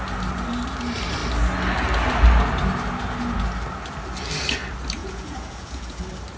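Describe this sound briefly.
A wide flat brush dabbing and dragging watercolour paint across textured paper.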